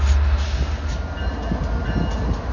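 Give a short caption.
A Metrolink F59PHI diesel locomotive pulling away, its engine rumbling.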